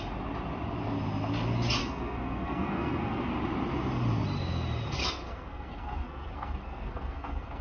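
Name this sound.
truck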